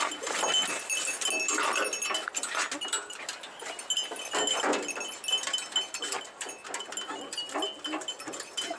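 Beagles in a truck's dog box whining and yelping in short scattered cries, with light metallic jingling.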